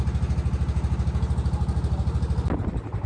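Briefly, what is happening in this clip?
A wooden river boat's engine running steadily under way, a fast, even chugging.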